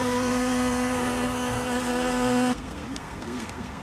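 A honeybee buzzing close by in one steady, loud hum that stops abruptly a little under three seconds in.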